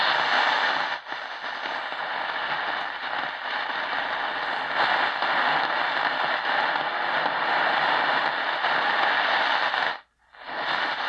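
AM static hiss from a Tecsun PL-680 portable radio's speaker as it is tuned up the medium-wave band between stations. The hiss cuts out briefly near the end.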